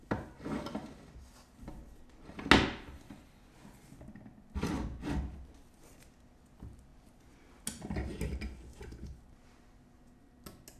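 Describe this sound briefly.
Small metal parts and tools being handled during the lighter restoration work: a series of separate clinks, knocks and rubbing sounds.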